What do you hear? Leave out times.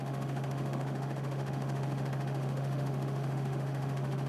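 Helicopter engine and rotor noise heard inside the cabin in flight.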